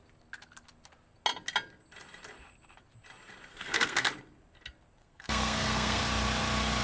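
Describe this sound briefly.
Scattered metal clicks and clinks of lug nuts being threaded by hand onto a pickup's wheel studs.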